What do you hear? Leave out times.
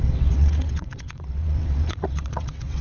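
Hen pecking scratch grain off a bare palm: a run of quick, sharp taps with straw rustling, while a two-day-old chick gives short high peeps now and then. A steady low rumble runs underneath.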